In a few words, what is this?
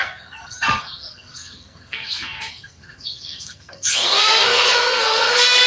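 electric motor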